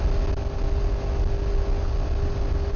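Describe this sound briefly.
Studebaker race car's engine running at a steady cruising speed, heard loud from inside the cabin: one steady drone that does not change in pitch, over a heavy low rumble.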